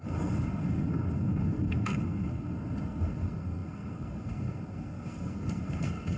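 Steady low rumble of a car driving along a city street, road and engine noise heard from inside the moving car. It cuts in after a split second of silence at the start.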